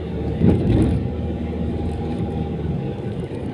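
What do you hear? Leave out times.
Steady low hum of a running vehicle engine.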